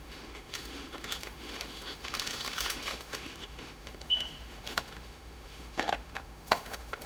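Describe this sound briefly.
Biting and chewing powdery chunks of freezer frost: irregular soft crunches.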